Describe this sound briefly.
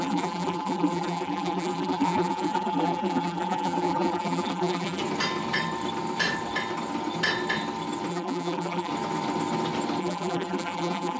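Drill press running steadily with a constant hum and whine while its bit drills holes through a metal plate for a soap plodder's perforated die.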